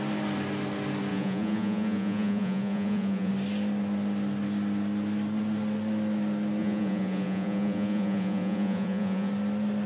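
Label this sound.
outboard motor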